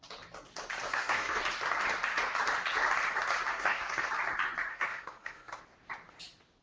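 Audience applauding: clapping starts a moment in, holds for about four seconds, then thins to a few last claps and dies away near the end.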